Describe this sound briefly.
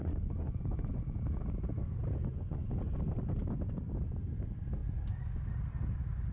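Honda Shadow Phantom V-twin motorcycle being ridden at speed, its engine running under heavy wind buffeting on the microphone.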